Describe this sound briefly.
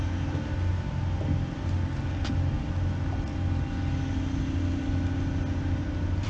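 Steady low rumble of a towboat's diesel engine idling, with a few faint clicks over it.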